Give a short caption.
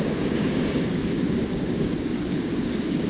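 Ocean surf breaking on a beach, with wind buffeting the microphone: a steady, heavy rushing noise with a deep rumble underneath.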